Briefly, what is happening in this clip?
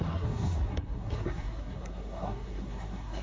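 Aerial firework shells bursting overhead.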